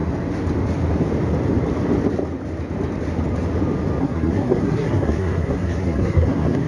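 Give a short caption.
Blue passenger coaches of an Indian Railways express passing close by at speed: a steady loud rumble with the wheels clattering rapidly over the rail joints.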